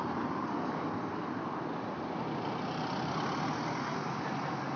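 Road traffic on a city street: a motor vehicle running close by, with a low steady hum through the second half.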